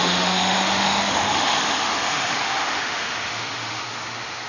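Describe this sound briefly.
Traffic passing on a wet road: heavy trucks' diesel engines running under load on a steep climb, over tyre hiss.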